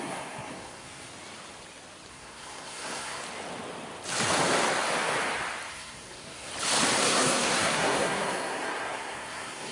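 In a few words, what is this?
waves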